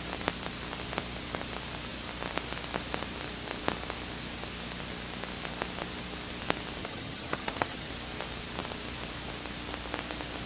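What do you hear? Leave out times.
Steady hiss and low electrical hum from a videotape played back with no recorded sound, with scattered faint clicks and crackles.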